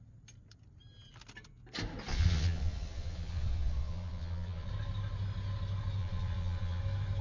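1979 GMC Caballero Laredo's 350 V8 with four-barrel carburettor and custom dual exhaust being started: a few clicks, then a brief crank about one and a half seconds in. It catches at once, flares up, and settles into a steady idle.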